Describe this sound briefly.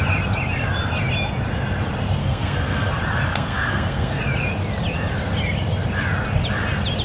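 A flock of birds calling steadily.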